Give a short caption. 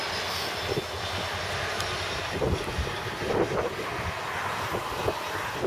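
Class 66 diesel locomotive's two-stroke V12 engine working hard as it pulls a container train away.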